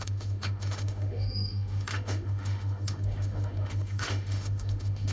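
Light taps and clicks of sauce-dipped burger bun tops being set onto cheese-topped patties in a glass serving dish, over a steady low hum that pulses about five times a second. A short high chirp sounds about one and a half seconds in.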